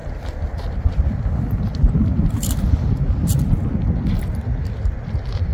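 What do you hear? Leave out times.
Wind buffeting the microphone, a low rumble that rises and falls throughout, with a few faint clicks and knocks above it.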